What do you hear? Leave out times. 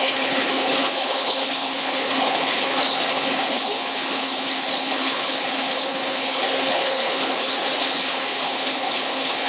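Steady din of a row of CNC machining centres running: a hum with a few steady tones under a constant hiss.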